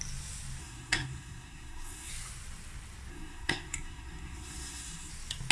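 A metal spoon clinking lightly against a ceramic bowl a few times as sauce is scooped out and drizzled, faint against a low steady hum.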